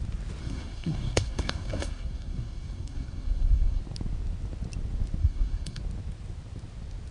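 Wood campfire crackling: irregular sharp pops and snaps over a faint low rumble.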